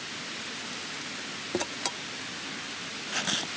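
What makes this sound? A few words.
insects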